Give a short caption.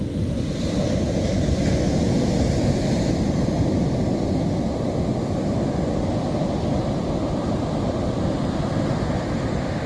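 Surf breaking and washing up a sandy beach, a steady wash that swells and eases as the waves come in, with wind rumbling on the microphone.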